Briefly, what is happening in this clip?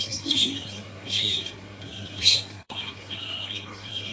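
Budgerigars chattering: a continuous run of short warbles and sharp chirps, over a steady low hum.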